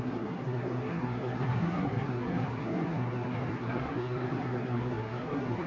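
Wax crayon scribbling on paper over a steady low hum and hiss.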